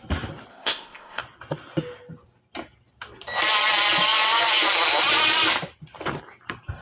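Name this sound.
drill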